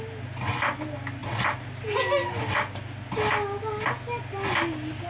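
Kitchen knife chopping food on a cutting board: about eight sharp, unevenly spaced strikes over a steady low hum.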